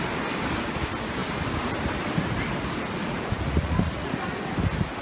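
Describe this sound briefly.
Rough, storm-driven seawater sloshing among floating wreckage, a steady rush with wind buffeting the microphone in irregular low thumps.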